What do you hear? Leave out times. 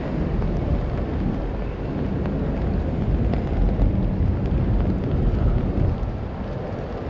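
Wet city street ambience: a steady wash of traffic noise with a heavy low rumble.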